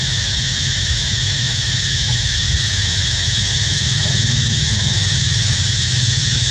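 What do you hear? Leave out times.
Steady, high-pitched insect chorus over a low rumble.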